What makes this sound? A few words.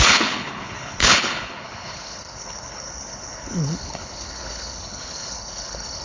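shotgun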